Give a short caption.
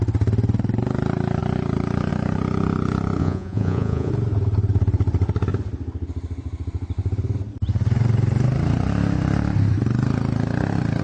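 Dirt bike engines.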